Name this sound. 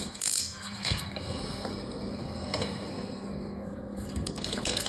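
knife cutting sand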